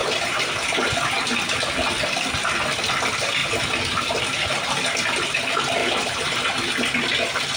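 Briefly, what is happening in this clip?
Water pouring and splashing steadily into a concrete fish pond during a water change.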